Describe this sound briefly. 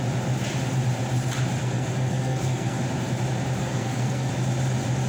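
Steady low hum and constant background noise of a supermarket interior, the kind of drone that ventilation and refrigeration give, unchanging throughout.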